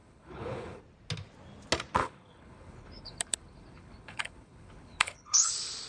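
Laptop keys being tapped: a handful of separate sharp clicks spread over several seconds, after a soft swish. Near the end a bright whoosh sets in.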